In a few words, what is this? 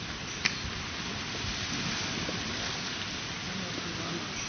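bird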